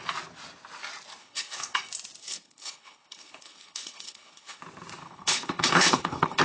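A metal spatula scraping and tapping against a frying pan as a thin pancake is loosened, folded and lifted, over the light sizzle of batter cooking in oil. The scrapes come in quick runs and are loudest and most frequent in the last two seconds.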